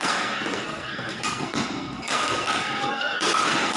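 Badminton rally in a large echoing hall: rackets hitting the shuttlecock in sharp cracks about once a second, the loudest about three and a half seconds in as a player jumps for the shot, with sneakers squeaking on the court mat between hits.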